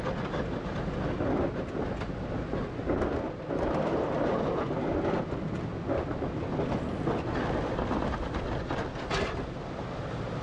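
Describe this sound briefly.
Ram Cummins diesel pickup plowing snow with a Fisher XV2 stainless V-plow: a steady rumble of the truck running and the blade pushing snow along the road, with a couple of sharp knocks.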